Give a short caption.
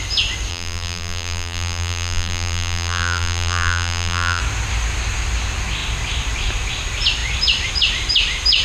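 Birds calling.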